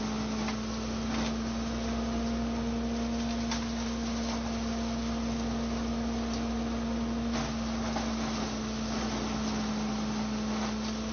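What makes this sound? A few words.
wood chipper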